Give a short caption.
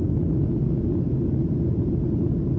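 Cabin noise of a Boeing 737-700 in flight: a steady, deep rush from its CFM56-7B jet engines and the air streaming past the fuselage, heard from a passenger seat.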